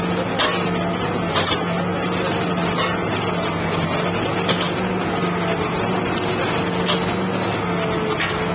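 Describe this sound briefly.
Excavator's diesel engine and hydraulics running steadily, powering a hydraulic pile cutter clamped around a concrete pile, with a handful of short sharp cracks spread through.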